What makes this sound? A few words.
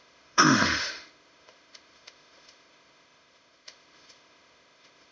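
stylus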